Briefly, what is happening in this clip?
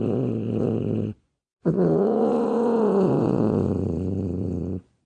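Birds chirping over a steady background noise.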